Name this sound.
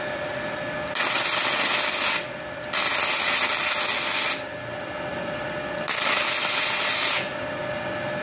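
welding arc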